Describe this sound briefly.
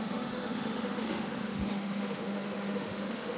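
Rotary floor scrubber running steadily as its brush scrubs a foam-soaked rug: a constant motor hum over an even wet scrubbing hiss.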